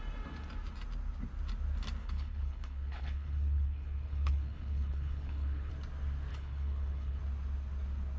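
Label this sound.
pry bar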